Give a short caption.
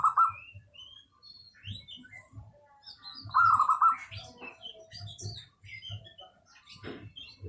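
Caged zebra dove (perkutut) cooing.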